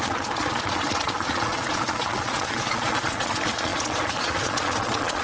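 Goat meat, tomatoes and spices bubbling and sizzling in a karahi over high heat: a steady hiss dotted with many small pops.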